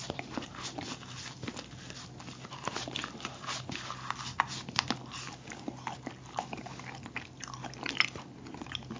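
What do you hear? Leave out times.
Close-up chewing of cotton candy, with a dense run of small crisp crackles as pressed cotton candy is pulled apart and squeezed by hand.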